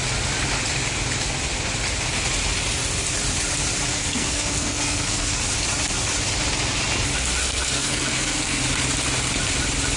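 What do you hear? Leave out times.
Monsoon rain falling steadily, a dense even hiss, with faint low humming tones underneath now and then.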